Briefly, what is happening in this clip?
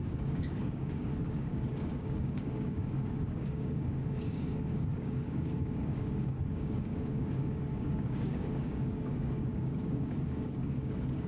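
Steady rumble and hum inside the cabin of an Airbus A350-900 taxiing on the ground.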